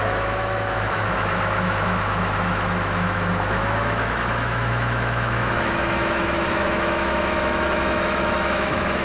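The boat-moving trailer's engine running steadily under load as it carries the narrowboat down into the water: a low hum with a higher whine over it, both shifting pitch about three and a half and five and a half seconds in.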